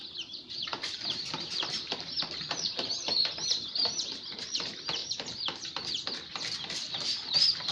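Many newly hatched chicken chicks peeping at once: rapid, overlapping high chirps without a break. Scattered sharp clicks and rustles join in from about half a second in.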